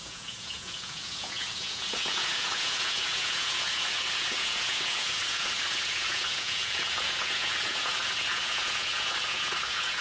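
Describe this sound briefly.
Whole raw chicken sizzling in hot oil in a wok with fried smashed ginger.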